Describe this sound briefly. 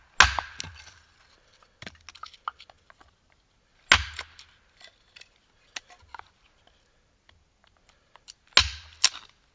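Hatchet splitting wood on a wooden chopping block: six sharp chops in three groups, the blade biting and the wood cracking apart.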